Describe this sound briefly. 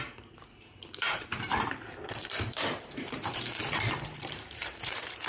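Irregular handling clatter of a steel food tin and its lid knocking and clinking, mixed with plastic wrap crinkling as food containers are unpacked by hand, in two busy spells with a quieter gap between.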